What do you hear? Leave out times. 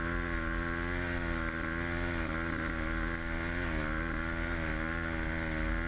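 Dirt bike engine running hard at steady high revs, heard from a camera mounted on the bike, its pitch wavering slightly with the throttle.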